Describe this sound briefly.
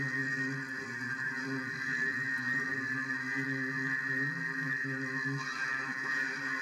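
Electroacoustic sound poetry: a voice layered on itself through a tape-loop machine and a reverberation chamber into a dense, steady drone of many held pitches.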